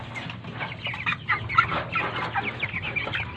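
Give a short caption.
A flock of 45-day-old broiler chickens clucking and calling continuously, in many short overlapping calls.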